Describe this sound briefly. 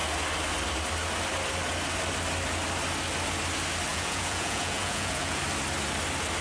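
Heavy diesel truck engine running low and steady, under the even hiss of heavy rain.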